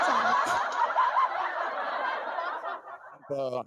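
Many voices laughing at once, a dense loud burst that cuts off about three seconds in; a man's voice starts speaking just before the end.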